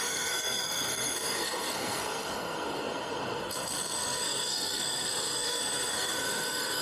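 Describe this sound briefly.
Clarkson Mk1 tool and cutter grinder's wheel grinding the steel selector dogs of a gearbox.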